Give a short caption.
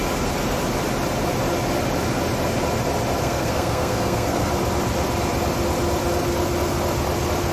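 Large in-line diesel main engines of a cruise ship running in their engine room: loud, steady machinery noise with a constant hum and hiss that never changes.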